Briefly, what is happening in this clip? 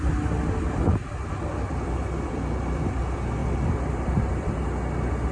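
A Merlo Roto 50.30S Plus telehandler's diesel engine runs steadily while its hydraulic outriggers extend and lift the machine off its wheels.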